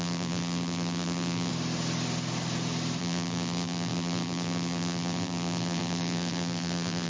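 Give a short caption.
A 1958 Cessna 172's Continental O-300 six-cylinder engine and propeller running steadily in flight, heard from inside the cabin, with a constant low drone and no change in power.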